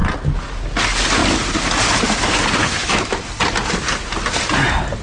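Rummaging through dumpster rubbish for plastic bottles and cans: a dense crinkling and rustling, with scattered knocks and clatters.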